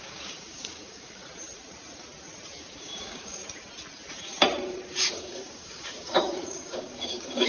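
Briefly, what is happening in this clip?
Metal parts of a truck axle hub clinking and knocking as they are handled.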